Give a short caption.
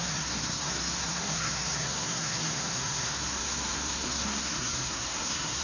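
Rain falling: an even, steady hiss.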